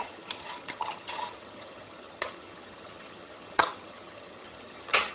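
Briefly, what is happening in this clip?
Sticky slime clicking and squelching as clear slime is scooped from a plastic cup with a plastic spoon onto a puddle of blue slime. Irregular sharp clicks and short squishes come in scattered groups.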